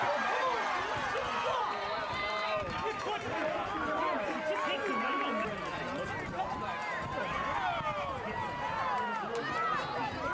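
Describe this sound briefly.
Football crowd in the stands: many voices shouting and talking at once, none standing out.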